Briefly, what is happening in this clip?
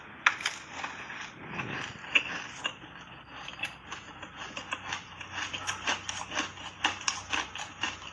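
Soft shaved ice dusted with matcha powder being chewed in big mouthfuls.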